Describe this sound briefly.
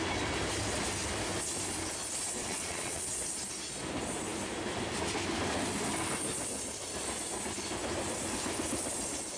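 Tank cars of a Canadian National freight train rolling past close by: a steady noise of steel wheels on rail, with a high squeal that comes and goes.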